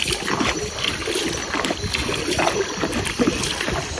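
Canoe being paddled through water: irregular paddle splashes and light knocks against the hull.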